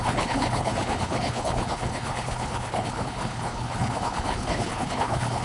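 Coloured pencil scratching on drawing-pad paper in quick, even back-and-forth colouring strokes, faint and steady.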